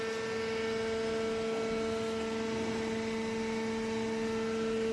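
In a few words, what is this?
hydraulic baler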